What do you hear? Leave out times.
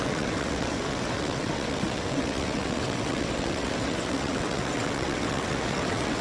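Steady rush of water falling at Eagle Falls.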